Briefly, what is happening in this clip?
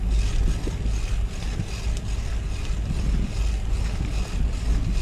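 Wind buffeting the microphone while riding a bicycle: a steady low rumble with a hiss over it.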